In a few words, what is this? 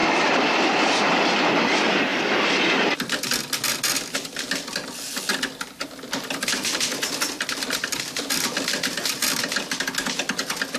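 train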